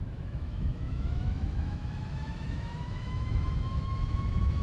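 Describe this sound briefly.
Jet airliner engines whining.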